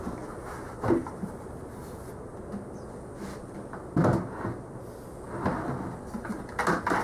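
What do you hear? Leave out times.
Plastic five-gallon buckets being handled: a series of separate knocks and scrapes as the top bucket of a two-bucket cyclone separator is lifted off the bottom bucket and set down.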